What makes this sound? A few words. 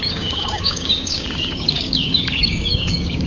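ducks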